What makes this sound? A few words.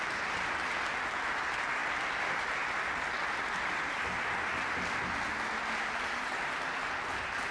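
applause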